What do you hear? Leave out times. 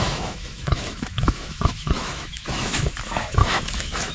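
Gloucestershire Old Spot pigs grunting and snuffling close by as they root in loose mulch and straw, in short uneven bursts.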